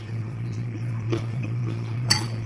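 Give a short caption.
A metal fork clinking and scraping against a ceramic salad bowl, a handful of sharp clinks spread apart, with chewing in between. A steady low hum runs underneath.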